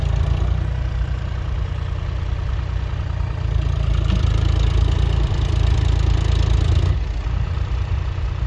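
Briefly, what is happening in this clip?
John Deere tractor's diesel engine running steadily under load while pulling a tillage implement through the soil.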